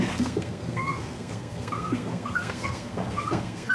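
Five-week-old mini Bernedoodle puppies whimpering: short, high whines scattered through, with a few soft knocks near the start.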